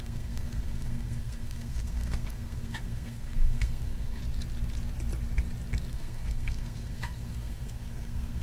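A pet rat chewing and nibbling a mushroom held in its paws, heard close up as a quick, irregular run of small wet clicks and crunches. A steady low hum runs underneath.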